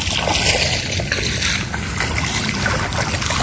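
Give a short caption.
Wind buffeting the microphone in a steady low rumble, with splashing footsteps wading through shallow floodwater.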